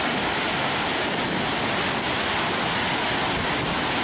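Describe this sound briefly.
Loud, steady rush of white water from the Niagara River rapids and falls.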